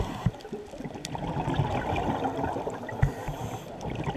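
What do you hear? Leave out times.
Scuba divers breathing through regulators, heard underwater.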